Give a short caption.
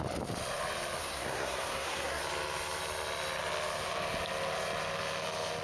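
Paramotor (backpack engine driving a pusher propeller).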